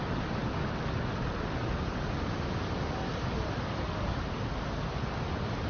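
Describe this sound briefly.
Sea surf surging and washing over a rock shelf, a continuous rushing of breaking waves and foam.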